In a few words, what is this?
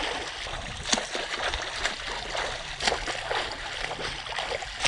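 swimming splashes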